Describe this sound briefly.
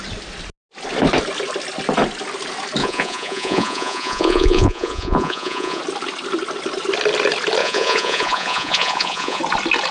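Water from a stone fountain running and splashing into a plastic cycling bottle as it is filled, with a few knocks of the bottle and its handling.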